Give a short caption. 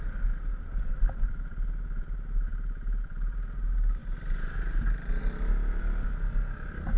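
KTM 390 Duke's single-cylinder engine running as the motorcycle rides along a gravel dirt track, heard through a helmet-mounted camera with a constant low wind rumble on the microphone.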